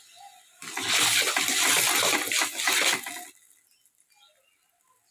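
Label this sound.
spatula stirring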